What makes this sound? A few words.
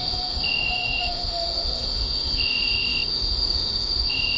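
crickets and owl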